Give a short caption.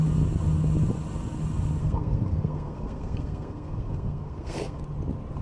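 Wind rushing over the microphone of a moving bicycle, with a steady low hum that slowly falls in pitch.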